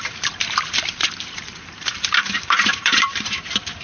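Prawns and small fish flapping in a wet cast net in shallow water while hands sort through the catch: irregular sharp wet pats, flicks and small splashes, with a short lull about one and a half seconds in.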